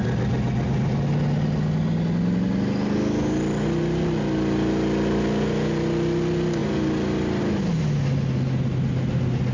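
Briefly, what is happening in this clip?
Twin-turbo, carbureted Chevy S10 engine heard from inside the cab under acceleration.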